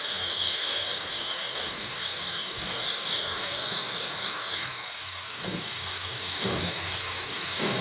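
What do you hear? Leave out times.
Brazing torch flame hissing steadily as it heats a brazed copper refrigerant line joint beside a heat pump's expansion valve.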